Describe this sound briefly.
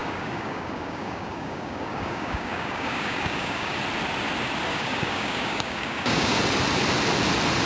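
Victoria Falls: a steady, dense rush of water plunging into the gorge.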